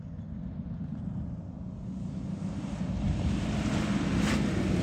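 Toyota Tacoma pickup rally truck driving hard along a sandy dirt track, its engine and tyre noise on sand and gravel growing steadily louder as it approaches and draws close near the end, with a couple of brief sharp knocks near the end.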